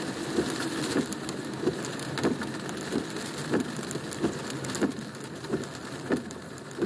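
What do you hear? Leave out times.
Heavy rain drumming on a car's roof and windshield, heard from inside the car.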